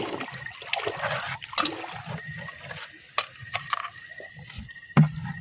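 Wet rustling and scraping as live mud crabs are picked out of damp leaves and dropped into an aluminium pot, with a few sharp clicks and knocks of shell against metal.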